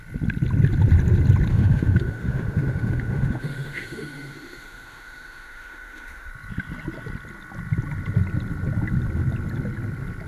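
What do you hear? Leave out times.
Muffled underwater water noise picked up by a camera submerged in a brook.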